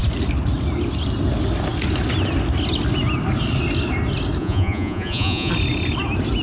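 Ducks dabbling and splashing at a shallow plastic kiddie pool over a steady low rumble, with many small bird chirps throughout and one buzzy call about two-thirds of the way in.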